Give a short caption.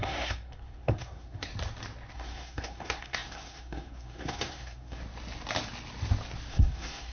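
Foil wrappers of 2020 Bowman Draft baseball card packs being torn open and crinkled by hand, in irregular bursts of crackling.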